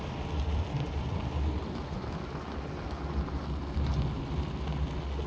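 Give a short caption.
1986 Subaru Brat's flat-four engine running at low road speed, a steady low rumble, with the tyres crackling and crunching over a gravel road, heard from inside the cab.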